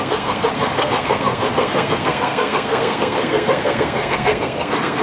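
LNER A4 Pacific 60009 Union of South Africa's three-cylinder exhaust beating in a rapid, even rhythm as the locomotive works its train, heard from an open carriage window further back with wind and rail noise.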